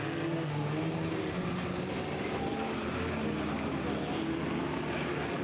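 Engines of several banger-racing cars running and revving together, their pitches rising and falling as they accelerate and ease off.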